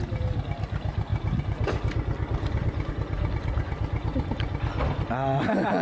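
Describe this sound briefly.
A vehicle engine idling with a steady low, rapid throb.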